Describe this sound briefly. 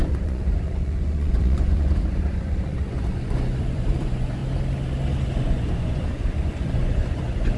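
Truck engine running steadily as heard from inside the cab on a rough road.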